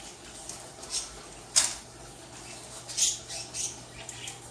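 A few short, sharp clicks and scrapes from hands working at a folding rollaway bed's metal frame, the sharpest just before two seconds in and a small cluster about three seconds in.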